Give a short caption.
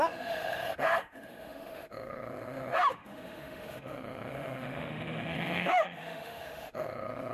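A spitz and native Indian dog cross growls steadily and breaks into about five sharp barks. It is the aggressive warning of a caged dog with a history of touch aggression and biting, directed at a person close to its cage.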